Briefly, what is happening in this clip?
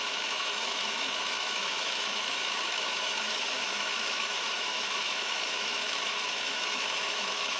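A milling machine's cutter face-milling a copper bar: a steady cutting and grinding noise with a constant high tone.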